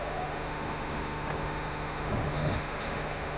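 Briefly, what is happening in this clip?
A siren wailing.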